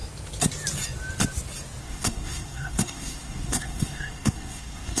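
A digging bar jabbed repeatedly into soil, about seven sharp strikes at an even pace of a little over one a second.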